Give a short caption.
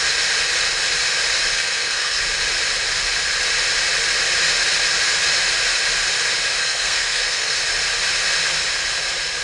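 Air and road rush over a camera mounted on the front bonnet of a Porsche 911 (996) driving at speed.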